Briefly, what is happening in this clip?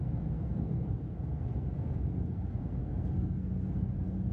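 Mercedes-Benz O-500RSD coach engine running at a steady cruise, heard inside the cabin of the double-decker's upper deck together with tyre and road noise: a steady low drone with a constant engine note.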